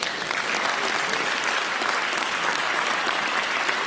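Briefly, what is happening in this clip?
Audience applauding.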